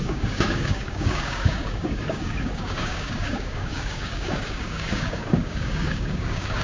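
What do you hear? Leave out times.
Heavy rain falling with wind on the microphone: a steady rushing hiss with scattered sharp taps.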